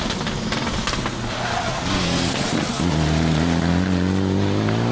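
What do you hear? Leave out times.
Rally car engines revving hard as the cars take a tight chicane one after another and accelerate away.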